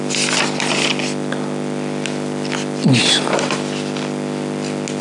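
Paper notes being leafed through in short rustling bursts with a few clicks, over a steady electrical hum, with a brief low murmur about two-thirds of the way through.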